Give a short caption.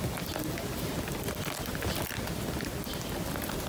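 Wet sheet face mask being unfolded and peeled from its dotted plastic liner.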